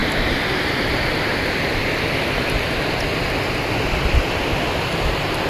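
Wind on the microphone: a steady rushing noise with irregular low rumbling buffets, the strongest about four seconds in.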